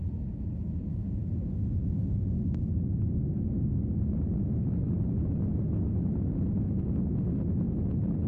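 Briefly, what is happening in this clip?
Airbus A321 jet engines and airframe heard from inside the passenger cabin as a low, steady rumble while the airliner taxis.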